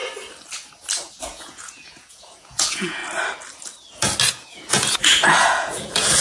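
Metal fork and spoon clicking and scraping on a ceramic plate as rice and noodles are scooped, mixed with close-miked chewing. The clatter grows louder and busier about four seconds in.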